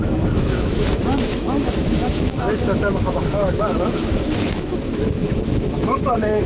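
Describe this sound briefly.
Steady wind buffeting the microphone over the wash of the sea around a small boat, with a few short voices now and then.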